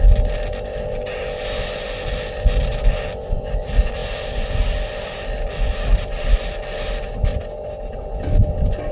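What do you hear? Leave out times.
Sound recorded on Mars by the Perseverance rover's microphone: a steady scraping, grinding hiss with irregular low knocks.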